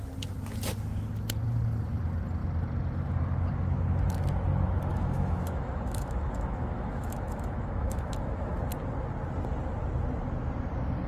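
1966 Dodge Charger's rebuilt 440 cubic-inch Mopar big-block V8 idling, a steady low rumble heard from beneath the car along the exhaust pipe. It grows louder for a few seconds about one and a half seconds in, with light ticks over it.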